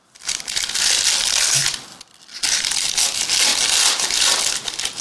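Plastic wrapping on a cased trading card crinkling and tearing as it is pulled off by hand. The sound comes in two stretches with a short pause between them, about two seconds in.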